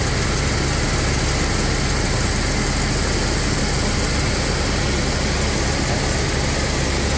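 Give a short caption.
Airbus H125 (AS350 B3 Ecureuil) single-turbine helicopter in flight, heard from inside the cabin: a steady, loud drone of the Arriel 2B turbine and rotors with a strong low hum underneath.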